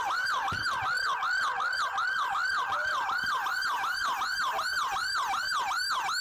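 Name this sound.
siren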